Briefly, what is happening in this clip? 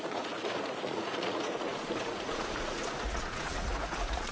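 Steady rain falling, a dense spatter of small drop ticks over a continuous hiss.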